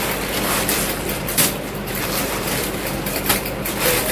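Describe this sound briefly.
Thin plastic shopping bag rustling and crinkling as things are drawn out of it by hand.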